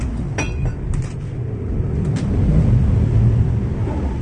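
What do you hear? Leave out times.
A few sharp metal clicks from bolts and tools on the Yamaha Mio engine's crankcase while the cover is being bolted down.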